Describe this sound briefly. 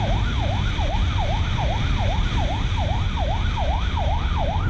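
Police siren in a fast yelp, rapidly rising and falling without a break, over the steady rumble of a motorcycle engine during a pursuit.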